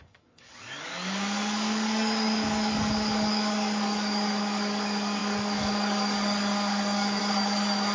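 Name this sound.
sander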